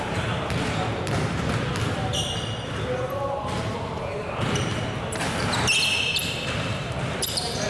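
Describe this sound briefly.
Basketball game on a hardwood court in a large sports hall: the ball bouncing, many short high sneaker squeaks, and players' voices calling out.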